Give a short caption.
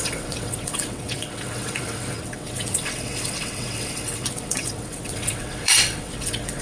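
A metal spoon clinking now and then against a ceramic bowl while raw chicken strips are mixed into a yogurt and spice marinade, with sharp clicks at irregular intervals. A low steady hum runs underneath.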